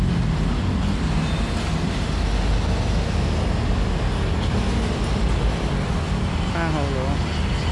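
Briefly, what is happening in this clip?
Steady low rumble of vehicle traffic.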